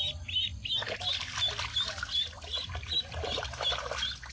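A young duck used as live bait splashing and thrashing in shallow ditch water, starting about a second in. A steady run of short high chirps, about three a second, goes on throughout.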